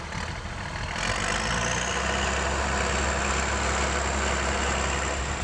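Farm tractor engine running steadily as the tractor drives across a field, growing louder about a second in, with a thin high whine that rises slightly and then holds.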